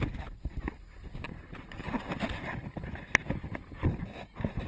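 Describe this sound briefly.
Wind rumbling and buffeting on a wearable camera's microphone, with irregular knocks from the camera being carried along a dirt path on foot.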